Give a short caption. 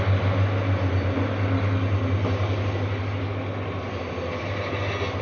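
Steady low machine hum that pulses slightly.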